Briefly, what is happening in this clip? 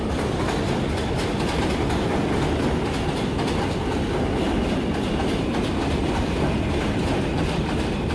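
New York City subway train running past, its wheels clacking over rail joints.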